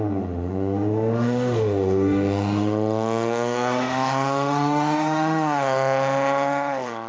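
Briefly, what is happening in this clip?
Audi RS 7's twin-turbo V8 with an Armytrix valved exhaust, accelerating hard away.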